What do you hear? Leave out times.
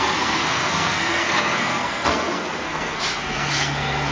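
Heil Durapack SST automated side-loader garbage truck working a curbside cart: the engine runs throughout while the hydraulic arm grabs and tips the cart, with a whine from the hydraulics, scattered knocks of the cart and arm, and air-brake hisses.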